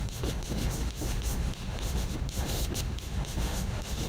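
Chalk writing on a blackboard: a faint, quick run of short scratches and taps as the words are written out.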